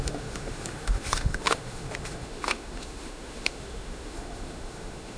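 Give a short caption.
Scattered small clicks and taps as a small tool and hands work the screw of a stick-welding electrode holder, tightening it down onto a jumper-cable wire.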